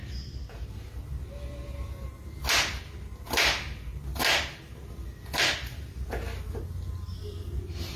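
Kitchen knife chopping potatoes on a plastic cutting board: four sharp chops about a second apart, starting a few seconds in, then a few fainter taps.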